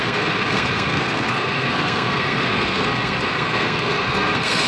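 Steady rush of wind over an action camera's microphone, mixed with the hum of bicycle tyres rolling on asphalt, while riding a road bike.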